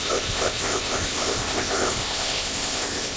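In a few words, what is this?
airbrush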